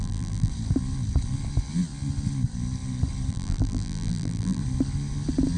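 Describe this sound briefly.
KTM Freeride 350 single-cylinder four-stroke dirt bike engine running at a fairly steady speed on a trail ride.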